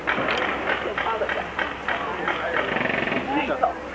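Low, hushed voices with scuffing footsteps and short clicks and knocks on dirt close by.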